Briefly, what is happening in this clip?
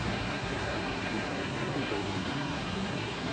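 2012 Caterpillar TH407 telehandler's diesel engine running steadily while the boom lifts and extends, with a steady high whine from the working hydraulics over the engine.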